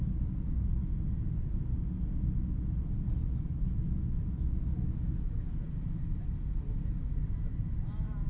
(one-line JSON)
{"title": "inside shinkhansen train", "date": "2010-07-19 18:32:00", "description": "inside the shinkhansen train - coming from tokio - direction takasaki - recorded at and for the world listening day sunday the 18th of july2010\ninternational city scapes - social ambiences and topographic field recordings", "latitude": "36.30", "longitude": "139.02", "altitude": "90", "timezone": "Europe/Berlin"}